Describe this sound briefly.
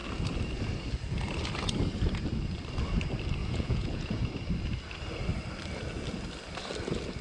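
Wind buffeting an action camera's microphone as a mountain bike rolls down a rough dirt trail, with rattles and knocks from the bike over bumps.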